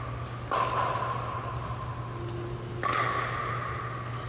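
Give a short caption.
Three sharp pings.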